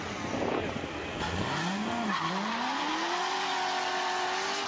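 Chevrolet Corvette V8 revving up about one and a half seconds in, dipping once, then climbing and holding at high revs while the rear tyres spin in a burnout.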